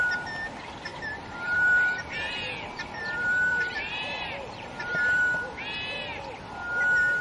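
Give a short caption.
Birds calling.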